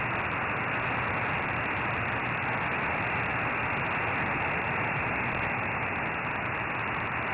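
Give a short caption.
Steady, loud shortwave static: the hiss of an AM receiver tuned to 15476 kHz, with no programme heard through it. The station's signal is at the noise floor.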